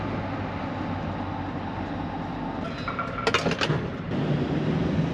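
Gas pump nozzle running steadily while fuel flows into the van's tank, with a short cluster of sharp clicks and brief tones about three seconds in.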